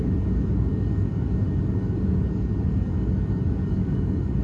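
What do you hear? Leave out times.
Cabin noise of a Boeing 737-700 on approach, heard from a window seat beside the wing and its CFM56-7B engine: a steady low rumble of airflow and engine with a constant hum, unchanging throughout.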